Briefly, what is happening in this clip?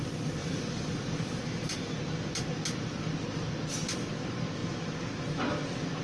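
Steady low machinery hum inside a tower crane's cab as it holds a hanging precast concrete panel, with scattered short sharp clicks and ticks.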